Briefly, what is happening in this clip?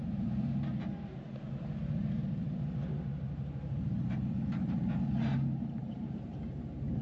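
Off-road truck engine revving in repeated surges, its pitch rising and falling as it is pushed up an obstacle with momentum, with scattered clicks and knocks.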